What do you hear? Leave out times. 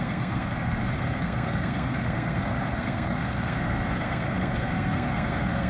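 Combine harvester running steadily as it cuts rice, its engine and machinery growing louder as it comes closer.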